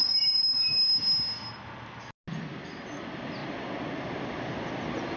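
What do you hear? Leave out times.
Class 142 Pacer diesel railbus at a platform.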